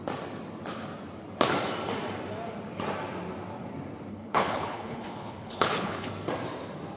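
Badminton rackets striking a shuttlecock in a doubles rally: about nine sharp cracks, irregularly spaced half a second to a second and a half apart, each echoing briefly in a large hall.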